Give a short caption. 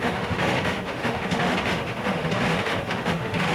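Rice-cake mill machinery running with an even, rhythmic mechanical clatter.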